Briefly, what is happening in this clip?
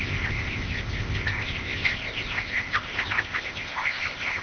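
A flock of young broiler chickens calling continuously, many short high calls overlapping.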